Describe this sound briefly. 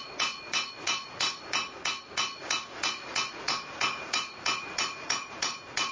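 Hand hammer striking a hot railroad-spike tomahawk head on an anvil.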